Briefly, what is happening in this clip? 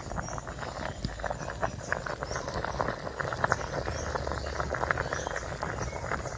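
Curry boiling in a clay pot over a wood fire: a faint, steady stream of small bubbling pops and crackles.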